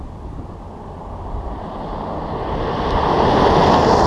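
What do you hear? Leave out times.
Toyota Tacoma pickup driving past on a gravel dirt road.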